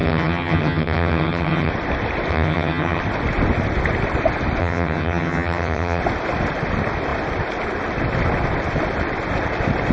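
Small stream rushing steadily over a low rocky cascade, with gusts of wind rumbling on the microphone.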